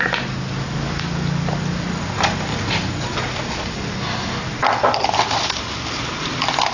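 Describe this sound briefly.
Cooking over an open wood fire: scattered clicks, crackles and knocks of burning sticks and handled wood and utensils around a large pot.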